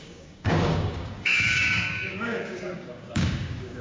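A basketball hits with a loud thud about half a second in. About a second later a referee's whistle sounds once, a short high blast that stops play. A second ball thud comes near the end, over voices in the gym.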